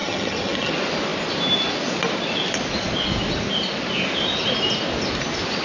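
Outdoor ambience: a steady background hiss with faint high bird chirps and two sharp clicks about half a second apart, a little over one and a half seconds in. The sound cuts off suddenly shortly before the end.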